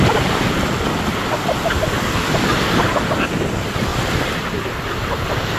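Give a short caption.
Sea surf washing on a beach, with wind blowing across the microphone.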